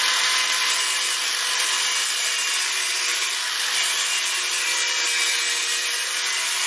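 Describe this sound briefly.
Angle grinder running steadily, its abrasive disc grinding down a small steel lock washer clamped in a vise, to narrow it so it fits the recess in the bike's fork.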